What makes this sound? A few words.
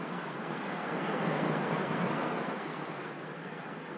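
ocean waves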